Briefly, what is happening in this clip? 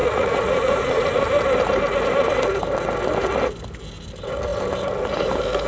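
Electric motor and gearbox of a scale RC crawler whining steadily as the truck creeps up a steep climb under load.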